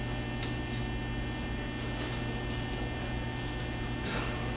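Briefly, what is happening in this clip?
Steady electrical mains hum under quiet room noise, with a few faint ticks.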